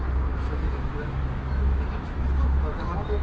Poznan, Lazarz district, on the corner in front of the old train station - taxi drivers
(binaural) taxi drivers talking their taxi stories and stamping their feet in the cold. some night traffic. a few steel wires clinging on the poles. announcements from train station's megaphones. rumble of the nearby escalator.
Poznań, Poland, 28 November 2014